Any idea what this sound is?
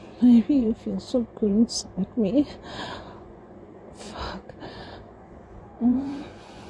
Sound effects > Human sounds and actions
Female encouraging man
Man, talk, woman